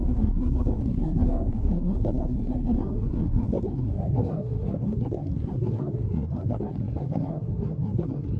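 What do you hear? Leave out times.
Wind buffeting the microphone.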